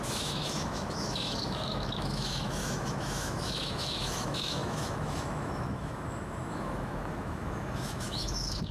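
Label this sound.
bird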